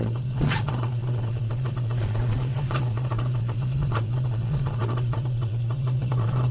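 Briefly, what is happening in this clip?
Kenmore front-load washer's drain pump humming steadily, with irregular clicks and rattles through the hum. It is the sound of a bad drain pump, or of something stuck in it, on a washer that will not pump out its water.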